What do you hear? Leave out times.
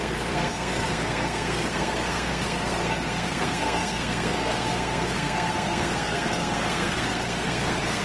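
IMT 577 tractor's diesel engine running steadily.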